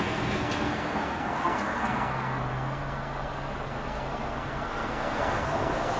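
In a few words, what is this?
traffic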